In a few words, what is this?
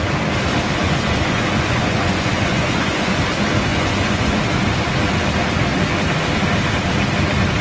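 river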